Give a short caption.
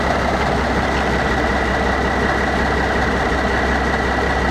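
1984 Kenworth truck's V8 diesel engine idling evenly, with a thin high whine held above the engine note.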